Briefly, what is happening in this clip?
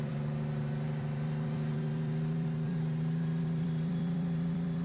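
Cummins ISX15 diesel engine of a Kenworth T800 tractor-trailer running steadily under way.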